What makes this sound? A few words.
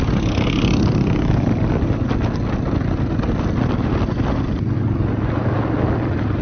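motorcycle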